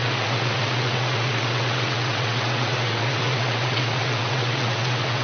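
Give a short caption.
Steady rain pattering on a porch roof, an even hiss that does not let up, with a steady low hum underneath.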